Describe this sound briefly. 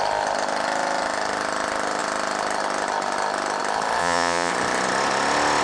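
Tartan 22 cc model aircraft engine, converted to spark ignition, running on a test stand and turning its propeller.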